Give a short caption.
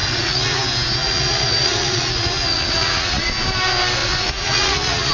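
Multirotor drone's electric motors and propellers whining, heard from the camera on board, several pitches held steady with a slight waver.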